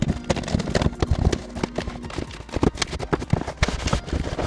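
Cardboard box flaps and plastic-wrapped furniture panels being handled during unpacking: irregular knocks and thumps mixed with rustling and crinkling of plastic sheeting.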